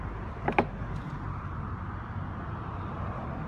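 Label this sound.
dog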